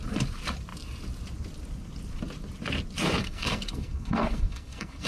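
Fillet knife cutting along a palani's (surgeonfish) backbone and skin, a handful of short scraping strokes, over a low wind rumble on the microphone.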